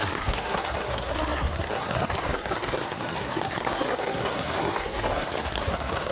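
Steady rain, with many small drop ticks hitting a van's awning overhead.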